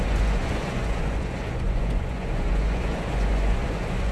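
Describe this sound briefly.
Heavy rain drumming on the roof and windshield of a Kenworth semi truck's cab, heard from inside, with a steady low hum from the idling truck underneath.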